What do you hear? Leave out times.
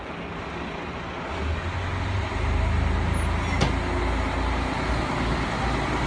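Kashima Rinkai Railway 6000 series diesel railcar pulling away past the platform.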